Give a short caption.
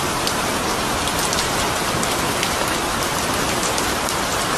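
Steady rain falling: an even hiss with scattered sharper ticks of single drops.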